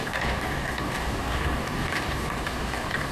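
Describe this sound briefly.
Light rain falling on a tiled roof: a steady patter with scattered louder single drips standing out at irregular moments.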